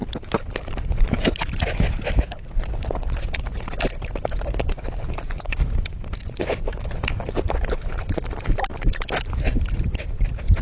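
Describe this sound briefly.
Close-miked eating: wet chewing and lip-smacking with many short clicks, and hands squishing gravy-soaked rice.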